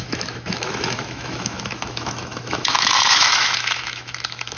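Pedigree dry dog kibble poured from its bag into a plastic bowl: scattered clicks and bag crinkling, then a loud rush of pellets clattering into the bowl about three seconds in.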